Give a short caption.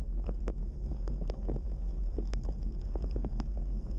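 Steady wind buffeting the microphone over the rumble of road-bike tyres rolling on the crushed-stone trail surface, with frequent sharp ticks and knocks throughout.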